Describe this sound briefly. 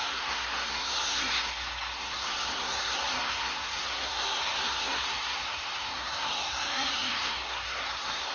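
Long-handled electric back shaver buzzing steadily as it is worked over the back, its pitch dipping and recovering again and again as the head is pressed and dragged through the hair.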